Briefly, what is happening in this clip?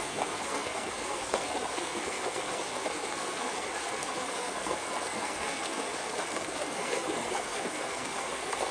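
A small, fast stream rushing and splashing over rocks and a submerged board.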